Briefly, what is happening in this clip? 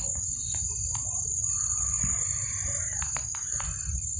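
Night-time chorus of crickets chirring in one steady, high-pitched unbroken trill, over a low rumble of handling or wind noise.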